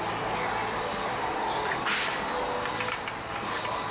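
Brief hiss about two seconds in, then a few faint ticks: pressurised air escaping through the leaking input shaft seal of an Alpha Gen II lower unit during a pressure check, spurting through the oil around the drive shaft.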